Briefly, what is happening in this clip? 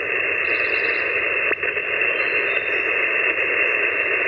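Amateur radio transceiver's speaker giving a steady band of receiver hiss.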